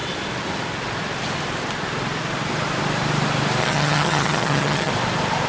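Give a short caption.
Steady outdoor background noise.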